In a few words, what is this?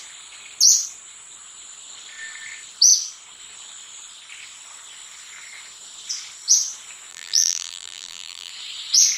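bird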